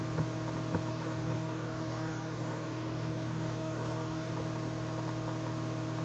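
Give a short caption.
Steady, faint electrical hum on the audio line.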